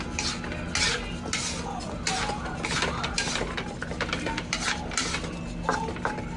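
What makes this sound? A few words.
stirring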